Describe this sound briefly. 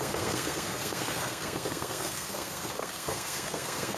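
Wind rushing across the microphone, with water splashing and slapping against a motorboat's hull as it runs through choppy sea. The rush is steady, broken by frequent small splashes.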